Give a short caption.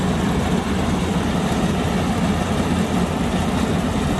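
Kubota DC-105X combine harvester running loud and steady, its diesel engine holding one constant speed with no changes in pitch.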